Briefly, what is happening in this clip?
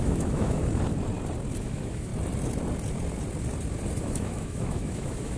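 Wind buffeting the microphone over a steady low rumble, as from riding a vehicle along a bumpy dirt track.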